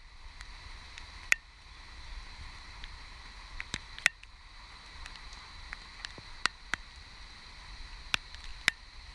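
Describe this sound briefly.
Steady rain hiss in the surrounding foliage.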